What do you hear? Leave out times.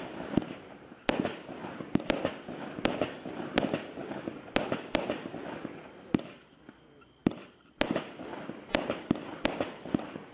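Thunder Dragon 107-shot single-ignition firework cake firing.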